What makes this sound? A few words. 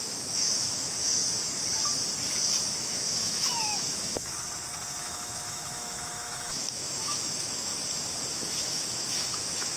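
insects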